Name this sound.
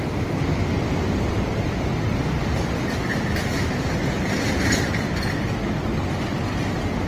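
traffic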